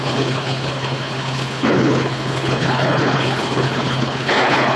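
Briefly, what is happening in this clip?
Steady low hum of an electric pedestal fan, with a few brief rasps of masking tape being pulled off the roll and pressed onto the wall.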